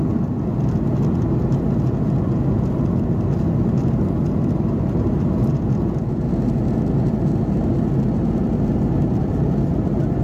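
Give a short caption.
Airliner cabin noise inside an Airbus A330-300 in cruise: a loud, steady, low rumble and hiss of engines and airflow.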